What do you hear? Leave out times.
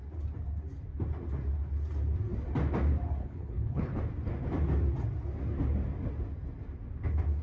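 Tobu 50000 series electric train running at speed, heard from inside the driver's cab.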